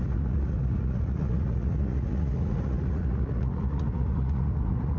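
Steady low rumble of a moving vehicle, loud and unbroken, with a few faint ticks over it.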